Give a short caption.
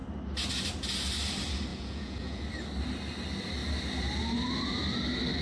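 Electric multiple-unit train, a c2c Class 357, at a station under a steady low rumble.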